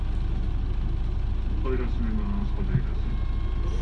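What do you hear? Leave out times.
Interior of an Isuzu Erga city bus: the diesel engine runs low and steady.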